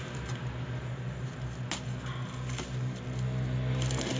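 Plastic bubble wrap crinkling and rustling as it is torn and pulled off a box, with a single sharp click about two seconds in and crackling bursts near the end, over a steady low hum.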